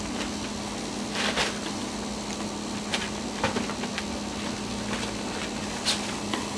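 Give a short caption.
Maltese puppies scampering and tussling on a plastic drop cloth.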